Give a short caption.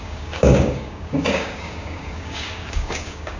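Kitchen knife cutting through sukuma wiki (collard green) leaves held in the hand over a stainless steel bowl, a run of short crisp cuts.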